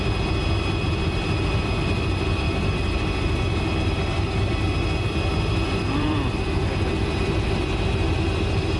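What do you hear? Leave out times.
Helicopter in flight heard from inside the cabin: a steady heavy rumble from the rotor and engine, with several steady whining tones on top, unchanging throughout.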